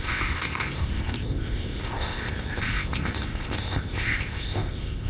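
Paper booklet handled by hand, its pages rustling and being turned, with a couple of sharp paper ticks, one just under half a second in and a louder one about halfway.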